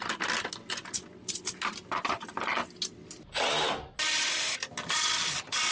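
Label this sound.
cordless drill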